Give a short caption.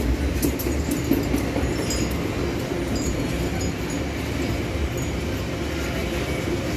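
Freight train hauled by diesel-electric locomotives (an EMD SD70, a GE Dash-9 C44 and a GE C36-7) approaching and passing.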